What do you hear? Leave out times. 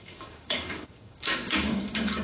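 Click-type torque wrench being pulled on the main bearing cap bolts of a small-block Chevy LT1 block, set to 80 ft-lb: ratcheting and sharp metallic clicks, several times, each click marking a bolt reaching its set torque.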